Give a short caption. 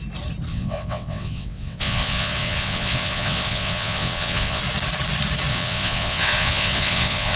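Chicken cutlets sizzling as they fry in hot oil in a frying pan, with scattered clicks and scrapes of a fork turning them.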